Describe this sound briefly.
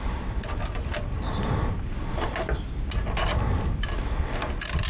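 Strap-type oil filter wrench being worked around the oil filter.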